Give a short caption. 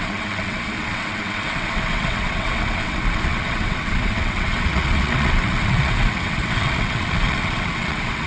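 Jet ski engine running steadily while the craft is under way, with water rushing and spraying past the hull.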